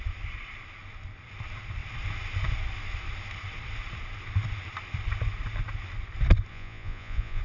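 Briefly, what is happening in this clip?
Wind buffeting a helmet or bike-mounted camera's microphone and mountain bike tyres rolling fast over a gravel dirt trail, with a low rumble and the bike rattling. A few sharp knocks come as the bike hits bumps.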